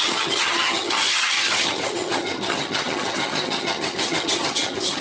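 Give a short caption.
Metalworking workshop din: continuous rapid clanking and hammering of metal, with a machine running steadily underneath.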